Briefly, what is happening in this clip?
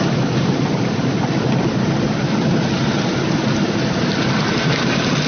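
A car moving slowly along a snowy road: a low steady rumble of tyres and running gear.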